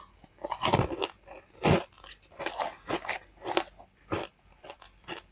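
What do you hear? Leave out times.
Ice being bitten and chewed close to a clip-on microphone: many sharp, irregular crunches one after another.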